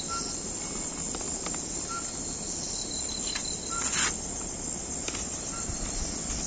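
Steady high-pitched chorus of night insects such as crickets, with a short faint call repeating about every two seconds. Brief rustle about three and a half seconds in.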